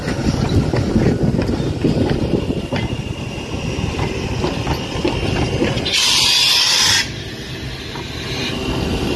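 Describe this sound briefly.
Narrow-gauge train carriages rolling past with a low rumble and scattered wheel clicks.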